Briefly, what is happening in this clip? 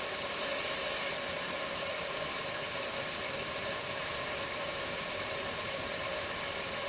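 Milling machine running steadily, a mechanical hum with several steady tones.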